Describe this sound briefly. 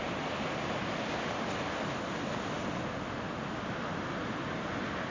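Ocean surf breaking.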